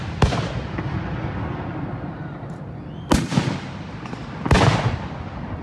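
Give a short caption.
Aerial firework shells bursting one after another.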